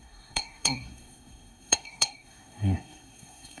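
Glass clinking: about five sharp clinks with a short high ring, in two groups about a second apart, like one glass bottle knocking against another.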